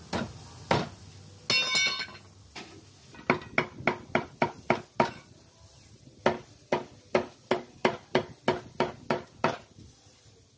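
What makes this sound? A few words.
cleaver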